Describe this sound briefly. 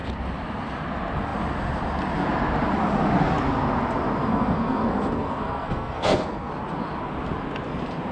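Road traffic on a town street: cars passing.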